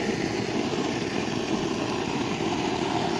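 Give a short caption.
A brass blowtorch burning steadily, giving a continuous even rushing noise with no breaks.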